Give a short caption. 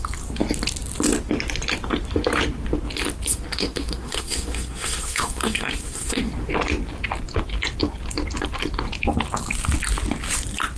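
Close-miked eating sounds: chewing of soft cream cake, and a spoon clicking and scraping in a plastic cake box. Many small clicks and smacks.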